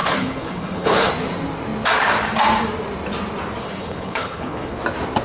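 Metal spoons scraping and tapping against bowls and plastic food containers while eating, with a few short scrapes and one sharp clink about four seconds in.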